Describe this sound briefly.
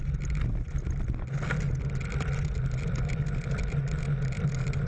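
A motor vehicle driving steadily at speed: an even engine hum under a rush of wind and road noise, unchanged throughout.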